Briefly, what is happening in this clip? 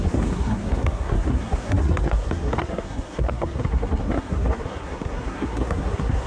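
Strong gusty storm wind buffeting the microphone.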